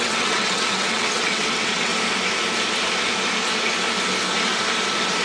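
Steady background hiss with a faint low hum and no distinct events.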